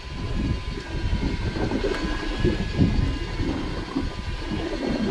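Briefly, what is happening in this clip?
Uneven low rumble of wind and boat noise on the microphone, with a faint steady high whine above it.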